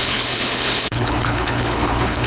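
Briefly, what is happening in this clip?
Liquid pouring: a steady rushing hiss.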